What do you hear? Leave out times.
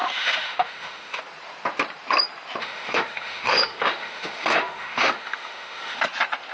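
Irregular sharp clicks and knocks, about a dozen, from hand tools and small metal parts being picked up and set down. A few carry a brief metallic ring.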